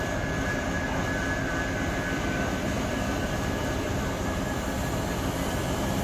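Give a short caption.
Diesel engine and hydraulics of a large Komatsu mining excavator running steadily under load as it digs rock.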